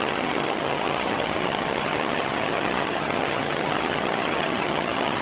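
Rain on the plastic-film roof of a tunnel greenhouse, heard from inside as a steady, even hiss.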